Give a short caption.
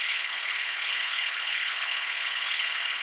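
Machine drill running steadily as the bit bores down through a rusted, snapped-off exhaust manifold stud in a cylinder head.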